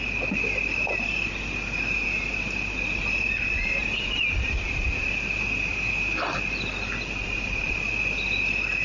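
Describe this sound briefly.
A cricket's faint, steady high trill, unbroken throughout.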